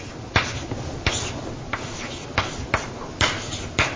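Writing on a board: irregular sharp taps and short scratchy strokes, the loudest about three and a half seconds in.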